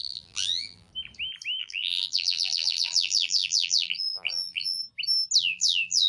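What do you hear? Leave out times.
Domestic canary singing.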